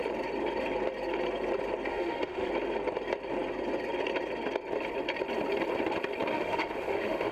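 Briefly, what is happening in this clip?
Hay rake rattling steadily as it is towed through the field, its steel frame and tines clattering, with a tractor engine running underneath.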